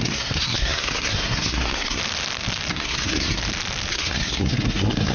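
Rain falling steadily on wet pavement, an even hiss, with low rumbles in the first half-second and again from about four seconds in.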